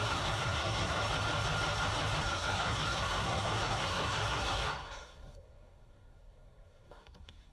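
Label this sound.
engine starter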